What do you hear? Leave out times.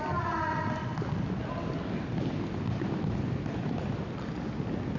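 Several handballs bouncing again and again on a wooden gym floor as players dribble and move through a ball-handling drill, with their footsteps on the court.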